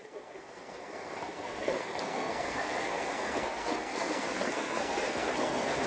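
Seawater surging and washing over shoreline rocks: a steady rushing that swells over the first two seconds and then holds.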